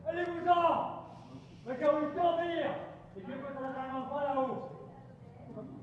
Lodève, France - y en a marre du jazz